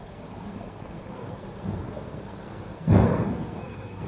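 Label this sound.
thump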